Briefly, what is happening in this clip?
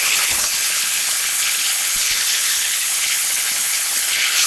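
CNC plasma torch cutting steel plate: a loud, steady hiss of the plasma arc.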